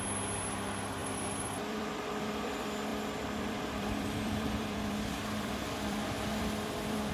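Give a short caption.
Cat D6R XL crawler dozer's diesel engine running steadily under load as it pushes soil.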